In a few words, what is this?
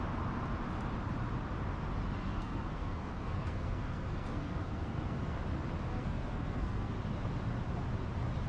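traffic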